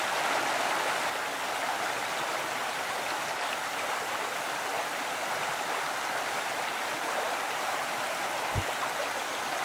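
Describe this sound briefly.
Mountain stream running over rocks.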